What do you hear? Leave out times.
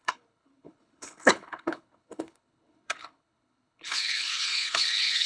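Small clicks and taps of copper wires and a screwdriver at the screw terminals on the back of a smart light switch being wired.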